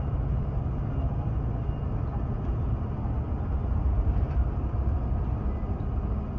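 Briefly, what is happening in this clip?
Bus engine and road noise heard from inside the passenger cabin while the bus drives along, steady and low-pitched throughout.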